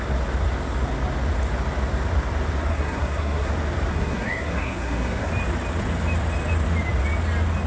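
Diesel engines of parked heavy trucks idling: a steady low rumble with no change in pitch.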